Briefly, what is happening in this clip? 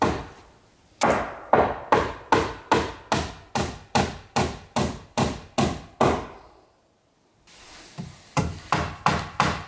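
Hammer nailing wooden cladding boards.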